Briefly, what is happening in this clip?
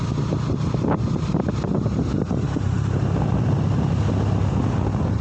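Wind rushing over the microphone and a steady engine drone from travelling along a road, as a small pickup truck passes close alongside.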